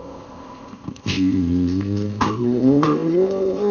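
Motorcycle engine coming in loud about half a second in and rising steadily in pitch as it accelerates, with two sharp clicks along the way.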